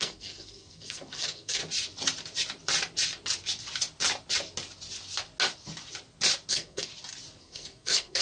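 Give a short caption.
Oracle cards being shuffled by hand.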